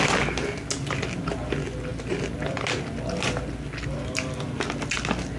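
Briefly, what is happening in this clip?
Rolled tortilla chips (Fuego Takis) crunching and being chewed close to the microphone.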